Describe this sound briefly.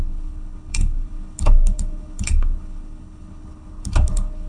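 Irregular sharp clicks from a computer mouse and keyboard, about a dozen, some in quick pairs, with a few dull low bumps on the desk in between, as a chart replay is stepped forward.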